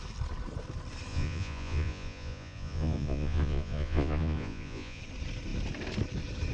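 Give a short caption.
Santa Cruz Hightower full-suspension mountain bike rolling fast down dirt singletrack: tyres rumbling over the ground with frequent knocks and rattles from the bike over bumps, and wind buffeting the helmet camera's microphone.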